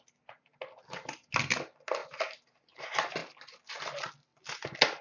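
Plastic wrapping on a hockey card box being torn open and crinkled by hand, in irregular crackling bursts.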